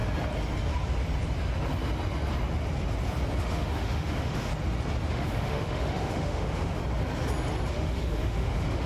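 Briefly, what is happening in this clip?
Freight train of covered hopper wagons rolling past close by: a loud, steady rumble and rattle of steel wheels on the rails, with a few sharper knocks.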